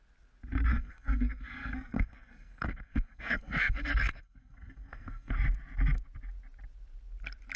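Pond water splashing and sloshing right at the camera, with knocks and scrapes of handling, as a caught largemouth bass is put back into the shallow water and the camera dips in with it. The loudest, choppiest splashing comes in the first half, then lower sloshing follows.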